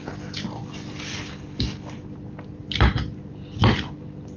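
Close-up eating sounds of a lettuce salad: a fork clinking on the plate and chewing, heard as a few short sharp clicks, the loudest two about three and four seconds in.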